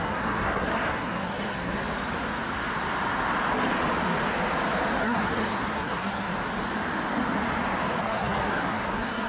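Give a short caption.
Road traffic.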